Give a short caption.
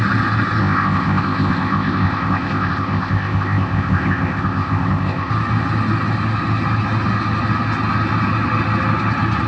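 New Holland 1545 combine harvester running steadily as it cuts through ripe paddy, its diesel engine and threshing machinery making a constant low drone.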